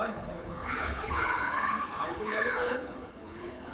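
Children's voices, high-pitched talking and calling out.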